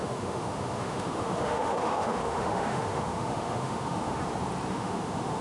Soundscapes > Nature
Olsztyn Góry Towarne Jura Krakowsko-Częstochowska 2025-06-21 14:48 Field Recording
Mostly wind, flies and traffic noise from the distance. Unfortunatelly track is short, because of people and their noises. I had to change location.
ambience, ambient, birds, field-recording, jura, nature, olsztyn, poland, sound-note, soundscape, wind, zoom-h4n-pro